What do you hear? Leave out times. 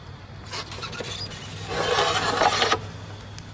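Molten aluminium hissing as it runs into an ant mound.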